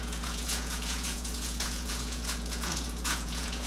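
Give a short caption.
Irregular crinkling and crackling of a bandage and its wrapper being handled and opened, over a steady low hum.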